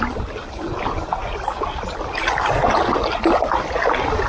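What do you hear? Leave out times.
Water splashing and lapping against the side of a small inflatable boat, with wind rumbling on the microphone.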